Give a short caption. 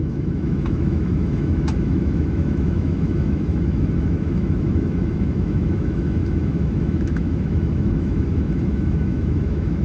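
Steady low cabin hum inside a Boeing 737-800 standing at the gate, with the ventilation running.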